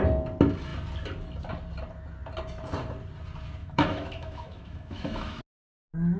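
Wooden paddle stirring coconut milk and lumps of jaggery in a large metal pan: liquid sloshing, with the paddle knocking and scraping against the pan, loudest near the start and again about three and a half seconds in.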